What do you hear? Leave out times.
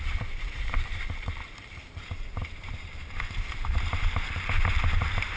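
Mountain bike riding fast down a dirt trail covered in dry leaves: steady wind rumble on the microphone, with tyre hiss over the leaves and many short rattles and knocks from the bike over bumps.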